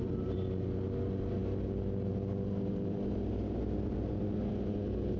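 Kawasaki Ninja ZX-10R's inline-four engine running steadily in third gear at moderate road speed, holding a nearly even pitch.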